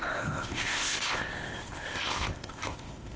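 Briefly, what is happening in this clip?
Paper rustling and crinkling in a few short bursts as a paperback journal with torn strips hanging from a page is handled and its pages are turned.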